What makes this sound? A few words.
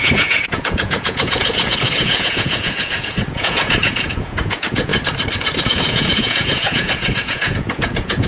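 wood lathe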